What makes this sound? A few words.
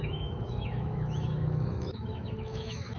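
bird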